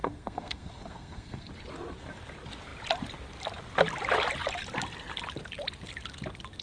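Water splashing and trickling as a 3D-printed hydrofoil mast with its motor pod is lifted out of a lake, with scattered light knocks of it being handled; the louder splashing comes about three and a half seconds in. The mast has broken.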